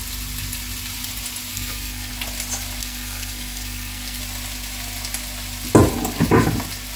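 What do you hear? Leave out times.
Charlotte batter and sliced apples sizzling steadily in a hot frying pan, with a few sharp knocks of a wire whisk against the mixing bowl.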